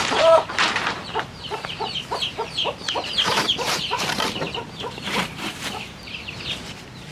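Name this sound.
birds, weeding tool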